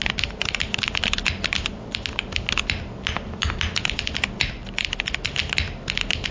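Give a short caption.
Continuous fast typing on a QwertyKeys CUB65 65% custom mechanical keyboard with an aluminium case and Owlab Neon switches on a POM plate. A rapid, dense stream of key clicks with a slightly clacky tone.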